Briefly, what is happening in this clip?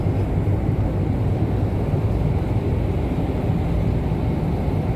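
Steady low rumble of a passenger ship under way at sea, heard on its open deck.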